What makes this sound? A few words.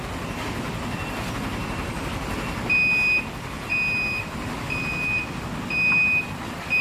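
reversing alarm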